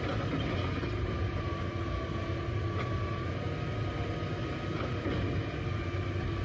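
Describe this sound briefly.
Hydraulic excavators digging dirt: diesel engines running steadily with a low rumble and a steady high whine over it, and a few metal clanks.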